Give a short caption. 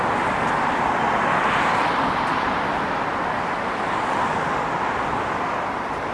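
City street traffic: a steady wash of car and road noise that swells several times as vehicles pass.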